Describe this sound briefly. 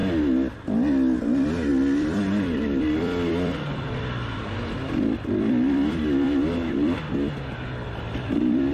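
Dirt bike engine revving in repeated bursts of throttle, its pitch wavering up and down, with short lulls between pulls as the rider eases off, riding a race course.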